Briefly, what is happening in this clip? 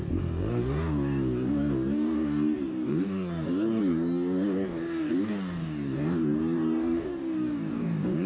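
Motocross dirt bike engine revving up and dropping back over and over.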